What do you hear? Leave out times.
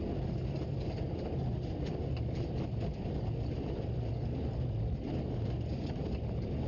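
V8 engine of an I-beam Ford Ranger off-road truck running hard at speed, its pitch rising and falling with the throttle, over loud, steady rumble from the tyres and chassis on dirt, heard from inside the cab.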